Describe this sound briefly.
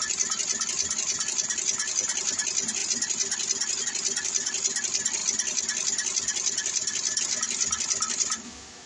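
Automatic radial LED insertion machine running, a constant mechanical hum with fast, even clatter as the head inserts LEDs into round circuit boards.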